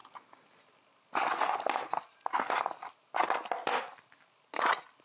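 Foil-wrapped chocolate eggs being rummaged and picked out of a wooden box by hand: rustling foil and light clacks of eggs against each other and the wood, in four short bursts starting about a second in.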